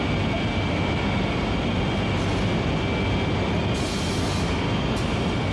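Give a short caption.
Gypsum board PVC laminating machine running: steady mechanical noise from its roller conveyors and gear motors.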